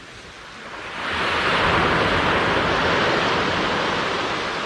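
Ocean surf: a wave breaks about a second in, and its wash carries on, slowly easing.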